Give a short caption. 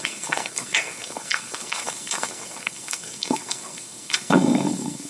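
English bulldog crunching and chewing dry kibble from a plastic bowl. It goes in bouts of rapid crunches with short pauses between.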